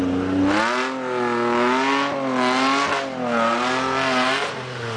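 Off-road 4x4's engine revving hard while it climbs a steep dirt slope, its pitch rising and falling about once a second as the throttle is worked.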